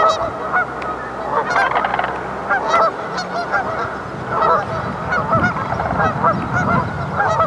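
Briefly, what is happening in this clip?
A flock of geese honking as they fly overhead, many short calls overlapping one another without a break.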